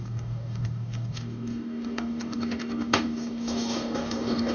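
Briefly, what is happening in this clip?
Small clicks and taps of tweezers and a pry tool working on a Samsung Galaxy A3's internal parts, over a steady low hum.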